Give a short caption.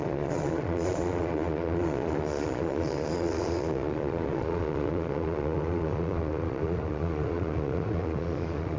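Inside a Hong Kong MTR M-Train electric multiple unit running through the tunnel: a steady loud rumble of wheels on rail and running gear.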